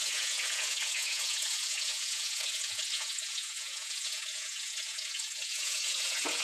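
Chopped onions sizzling and crackling in hot mustard oil in a kadhai, the frying easing off in the middle and growing louder again near the end.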